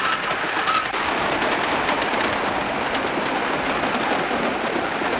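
Steam train running at speed along the track, a steady rushing rattle.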